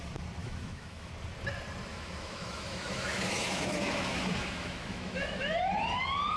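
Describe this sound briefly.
Fire truck siren wailing in slow rising and falling sweeps over traffic and engine noise.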